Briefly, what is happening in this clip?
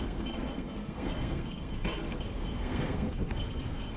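Full-suspension mountain bike rattling down a rough dirt trail: tyres, chain and frame clattering over roots and rocks.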